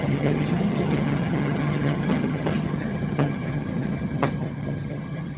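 Wheels of a goods train's wagons and brake van rolling past on the track: a steady rumble with scattered sharp clicks. It fades away from about four and a half seconds in as the brake van at the tail goes by.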